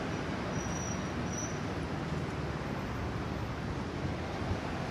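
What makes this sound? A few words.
siren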